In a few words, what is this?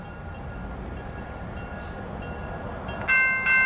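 train horn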